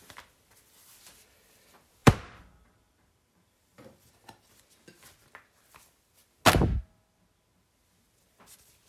pancakes being dropped onto a plate from around one meter distance, could be used as a punch sound